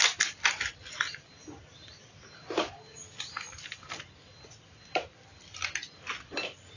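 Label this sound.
foil packet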